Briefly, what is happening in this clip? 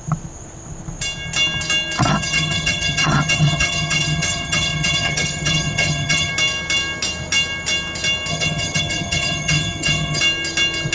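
Insects keep up a steady high buzz over a low rumble.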